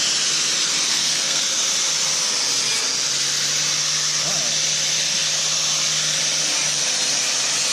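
Angle grinder with a flap disc running steadily against the edge of a steel plate, grinding the dross off the cut edge in one continuous high hiss.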